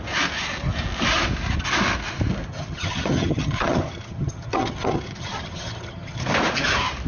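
Polystyrene foam packing blocks being worked loose and pulled from around a motorcycle on its shipping crate base, giving irregular squeaks, scrapes and knocks.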